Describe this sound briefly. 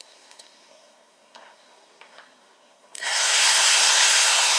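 Cordless drill driving screws into a concealed cabinet hinge on a cabinet door.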